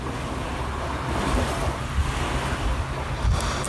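Wind buffeting the microphone outdoors, a low uneven rumble over a steady rushing hiss, with a stronger buffet near the end.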